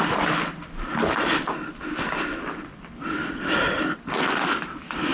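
Footsteps crunching over debris on a littered concrete floor, a scuffing step every half second to a second, with pauses.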